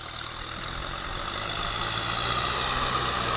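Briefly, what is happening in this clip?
Kubota M6040SU tractor's four-cylinder diesel engine running under load while working through deep mud, its engine note rising and falling.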